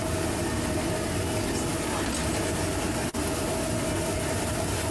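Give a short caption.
Steady rushing hum of a food trailer's kitchen exhaust hood fan.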